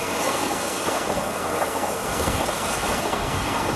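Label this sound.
train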